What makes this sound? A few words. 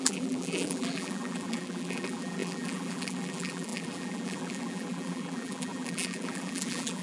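clock parts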